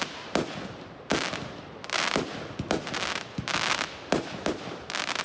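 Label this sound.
fireworks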